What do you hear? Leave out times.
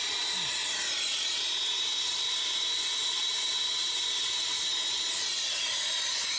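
Brazing torch flame hissing steadily as a copper refrigerant line is brazed onto a heat pump compressor, with a steady high whine beneath the hiss. The hiss shifts in tone a few times.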